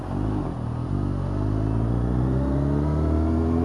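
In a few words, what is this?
motorcycle engine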